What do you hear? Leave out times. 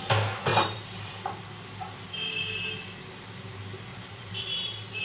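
Cookware clattering.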